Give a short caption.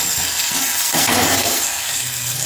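Boiled potatoes frying in a kadhai on a gas burner with a steady sizzle. A metal spatula scrapes and knocks against the pan now and then as the potatoes are stirred.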